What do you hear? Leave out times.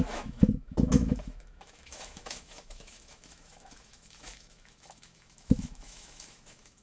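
Trading cards and a cardboard card box being handled on a tabletop.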